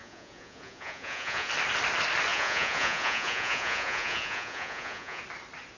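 Audience clapping, starting about a second in, holding steady, then dying away near the end.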